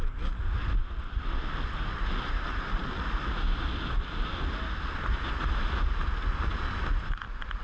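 Airflow buffeting the microphone of a body-mounted camera during a parachute descent under canopy: a loud, steady rush with a heavy low rumble and gusty swells.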